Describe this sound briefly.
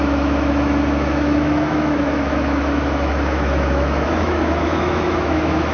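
Diesel engine of a loaded off-road dump truck running hard as it hauls dirt. Its pitch holds steady.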